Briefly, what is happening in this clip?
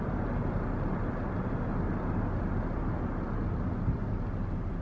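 Steady road noise of a car driving along: tyres and engine making an even low rumble.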